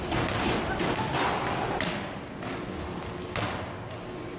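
A handful of sharp thuds of medicine balls and sandbags hitting a hardwood gym floor, irregularly spaced, the loudest about two seconds in, over the general noise of a large gymnasium.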